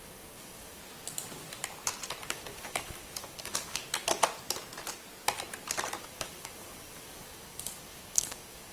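Typing on a computer keyboard: a quick run of keystrokes starting about a second in, then a few scattered clicks near the end.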